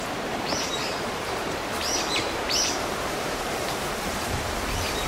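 Outdoor woodland ambience: a steady background hiss with a small bird giving short, high chirps about five times.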